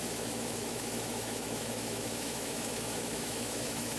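Burgers, ribs and sausages sizzling on a barbecue grill: a steady hiss.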